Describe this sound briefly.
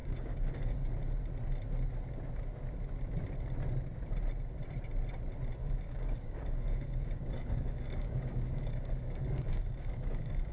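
Fiat Tipo 1.9 turbodiesel driving on a snow-covered road, heard from inside the cabin: a steady low engine and road rumble.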